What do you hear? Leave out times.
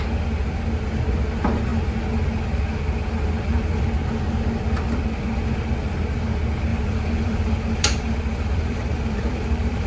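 Steady low hum, with a few sharp metallic clicks and knocks as the snowplow's mount hardware and connectors are handled.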